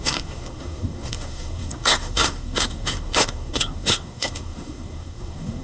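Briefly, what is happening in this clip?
Irregular sharp metallic clicks and knocks of a digging tool striking and scraping hard stone, in quick runs of strokes with short pauses between.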